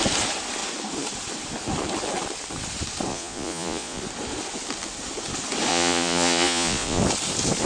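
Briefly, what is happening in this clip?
Wind buffeting the microphone of a camera carried down a ski run, mixed with the hiss and scrape of sliding over packed snow.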